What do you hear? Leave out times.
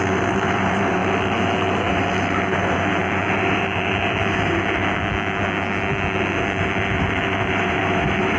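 Lattu (spinning top) spinning on a marble floor.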